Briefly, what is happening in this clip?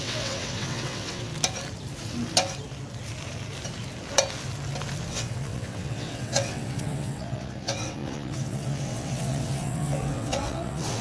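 Metal spatula clacking and scraping on a flat steel griddle, about seven sharp strikes spread over the stretch, over a steady sizzle of an egg frying on the hot plate.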